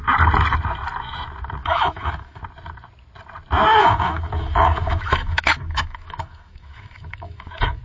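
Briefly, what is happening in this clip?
Water sloshing and splashing around a speargun-mounted action camera at the sea surface, in irregular swishes and surges over a low rumble.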